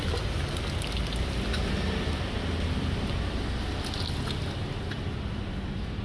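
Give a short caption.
A steady low rumble throughout, with a few light clinks of a metal ladle and spoons against ceramic bowls as soto broth is ladled from a large pot.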